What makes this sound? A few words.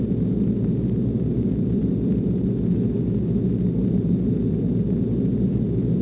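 drone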